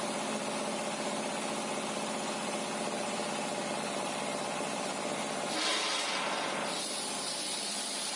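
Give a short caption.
Single-cylinder diesel engine driving a homemade table circular saw, running steadily with the blade spinning.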